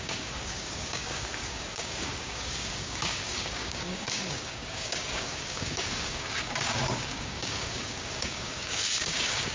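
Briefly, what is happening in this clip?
Steady, rhythmic chopping with a hand tool.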